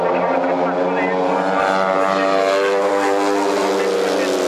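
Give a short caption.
Solo racing motorcycles revving hard on a sand track, the engines' pitch rising and falling as the bikes accelerate and pass.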